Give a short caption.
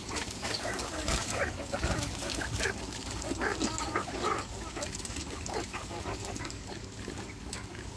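A flock of quail feeding together, keeping up a constant chatter of short overlapping chirps and calls with pecking and scratching in the dry litter.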